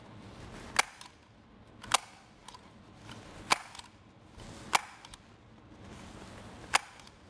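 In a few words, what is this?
staple gun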